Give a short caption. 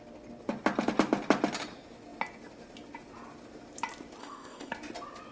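Kitchen clatter of a wooden spoon and a measuring cup knocking and scraping against a heavy cooking pot.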